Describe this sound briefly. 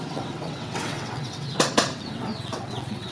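Chickens clucking faintly in the background.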